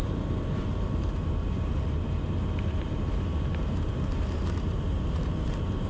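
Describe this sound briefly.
Jet airliner's engines at takeoff thrust, heard from inside the cabin as a loud, steady, low noise through the takeoff roll and lift-off.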